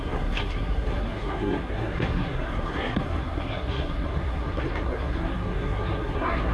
Volos, Greece - Children playing in the park
Children playing football in the park, while a little girl chases the ball screaming